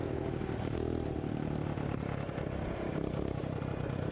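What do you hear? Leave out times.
Performance mini bike's small engine running under way, its pitch rising and falling as the throttle is worked, with occasional knocks.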